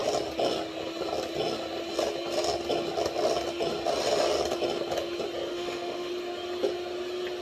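Handheld electric mixer running steadily, its beaters churning through a thick wet batter of mashed banana, butter, sour cream and eggs. It is switched off near the end, the motor's hum dropping in pitch as it winds down.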